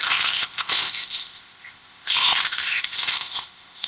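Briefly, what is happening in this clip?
Fresh bamboo shoot being peeled with a bolo knife: the tough outer sheaths are cut and torn away in irregular scratchy, crunchy bursts with sharp snaps.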